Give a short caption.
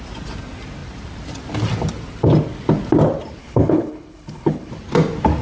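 Metal parts of an old Pickering flyball steam-engine governor knocking and clinking against each other and the wooden workbench as they are handled.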